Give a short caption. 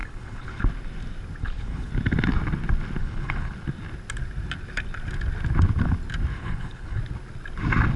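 Water lapping and sloshing against a Hobie kayak's hull, with wind on the microphone and scattered short knocks and rustles from gear being handled on board.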